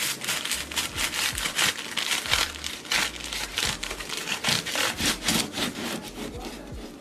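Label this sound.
paper wrapper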